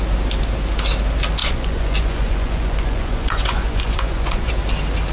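Scattered light clicks and taps of hard plastic and metal parts being handled: a small power-supply controller's case and circuit board turned and fitted by hand, over a faint steady low hum.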